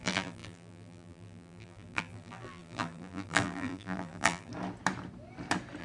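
Plastic toy trains being handled: a string of sharp plastic clicks and knocks, irregular and about a second apart, as an engine and its carriages are picked up and pushed against plastic track.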